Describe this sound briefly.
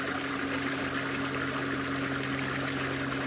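Waste water from a Bestway sand filter's flushing pours from a hose into a half-full plastic tub, a steady splashing gush over the low hum of the filter pump.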